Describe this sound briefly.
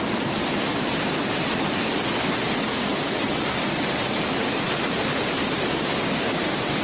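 Mountain stream rushing over rocks and small cascades: a steady, unbroken rush of water.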